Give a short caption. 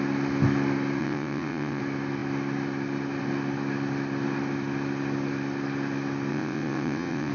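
Steady low hum of background noise.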